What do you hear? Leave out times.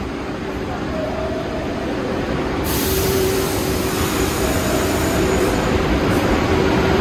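New York City subway train at a station platform, its rumbling noise building steadily louder.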